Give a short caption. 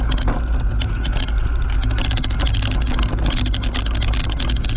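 Mountain bike riding fast down a dirt forest trail: heavy wind rumble on the camera microphone with tyre rolling noise, and frequent clatters and knocks from the bike over the rough ground.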